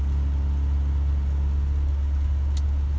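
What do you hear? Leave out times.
Cargo truck's engine droning steadily, heard from inside the cab at highway speed on a wet road, with tyre and road noise.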